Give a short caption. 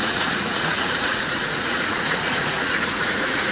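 Steady rush of water flowing along a village canal channel.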